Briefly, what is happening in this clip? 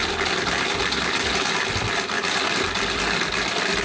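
Crayola Paint Maker's motor shaking a bottle of base paint and dissolving colour strips to mix the paint: a steady, noisy mechanical buzz.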